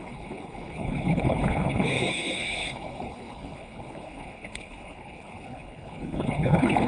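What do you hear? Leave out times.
Scuba divers breathing through their regulators, heard underwater.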